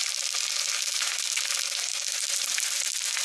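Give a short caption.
Batter-fried food (jeon, a Korean savoury pancake) sizzling in hot oil in a frying pan.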